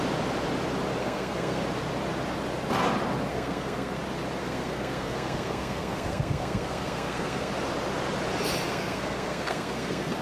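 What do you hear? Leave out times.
Sea surf washing steadily against the shore, with a faint low steady hum underneath.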